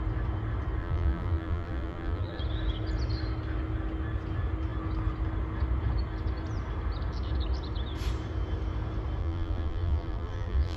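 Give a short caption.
Class 66 diesel locomotive's two-stroke V12 engine running with a steady low rumble and hum as it creeps slowly into a siding. Birds chirp now and then.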